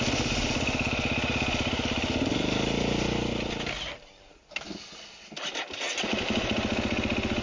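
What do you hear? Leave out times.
KTM enduro motorcycle engine running and revving.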